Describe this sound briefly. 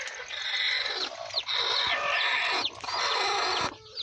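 Aseel chickens clucking and squawking.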